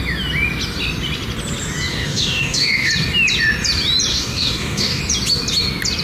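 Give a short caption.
Several songbirds singing and chirping at once in a dense, continuous chorus of short, quick notes, over a faint low background rumble.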